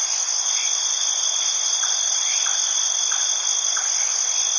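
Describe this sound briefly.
Steady chorus of crickets and other insects, a continuous high-pitched trilling.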